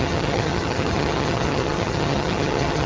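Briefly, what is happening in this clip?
Engine-room machinery of a ship running: a loud, steady din with no change in pace.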